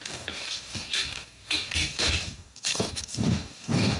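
Irregular clicks, knocks and rustles of a handheld phone being moved and jostled, with two dull thumps about three seconds in.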